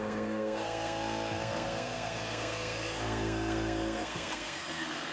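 Jigsaw running and cutting through the thick plastic bottom of a plastic trash can. The cut is steady throughout and tails off near the end.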